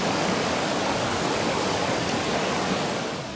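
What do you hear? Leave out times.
Steady rushing of a boulder-strewn mountain brook, water tumbling over and between rocks.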